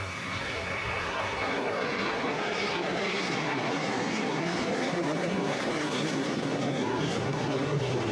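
Twin turbofan engines of an ANA Boeing 737 at takeoff power as the jet lifts off and climbs away: a loud, steady rush of engine noise with a high whine that glides slowly down in pitch as the aircraft passes.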